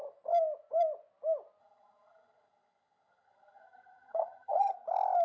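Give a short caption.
Spotted dove cooing.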